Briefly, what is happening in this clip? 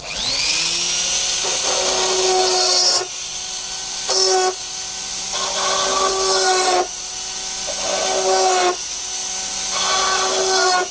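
Small brushless electric motor for a model aircraft spinning up with a rising whine, running with a steady high whine that surges louder several times.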